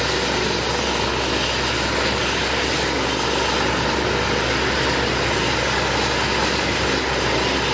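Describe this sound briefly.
Helicopter running steadily on the ground: an even rotor and turbine noise with a thin, steady high-pitched whine, holding the same level throughout.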